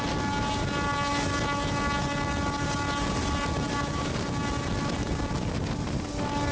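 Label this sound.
train horn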